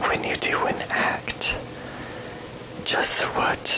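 A voice whispering lines of a poem close to the microphone, in two phrases with a pause of about a second between them.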